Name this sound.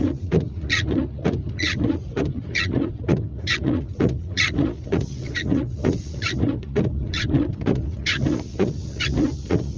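windshield wiper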